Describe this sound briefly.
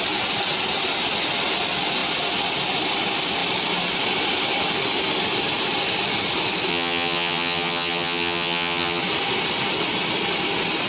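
Sawmill band saw running and ripping a mahogany beam lengthwise, the blade cutting steadily through the wood. It makes a loud, steady whine with a high hiss over it.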